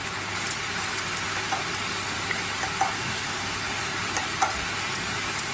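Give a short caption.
A wooden spatula stirring and scraping a thick, bubbling milk-and-coconut halwa mixture in a nonstick pan. The reducing mixture spatters, giving scattered small pops and ticks over a steady hiss and low hum.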